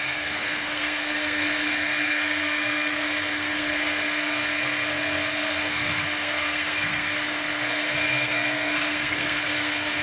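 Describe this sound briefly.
Twin-spindle CNC router running and cutting into a sheet on its bed: a steady spindle whine with a constant hum under it and a dense hiss on top, unbroken throughout.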